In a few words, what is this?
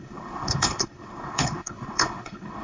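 keyboard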